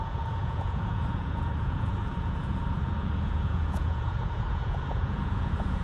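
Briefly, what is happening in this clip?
Steady road and engine noise of a car driving on a highway, heard from inside the cabin as a low rumble.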